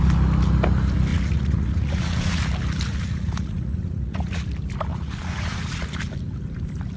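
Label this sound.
wind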